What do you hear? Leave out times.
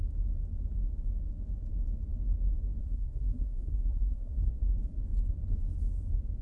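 Steady low rumble of a car being driven, heard from inside the cabin: engine and road noise while moving.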